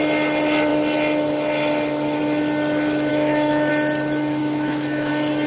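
Steady electrical hum holding several fixed tones, unchanging throughout.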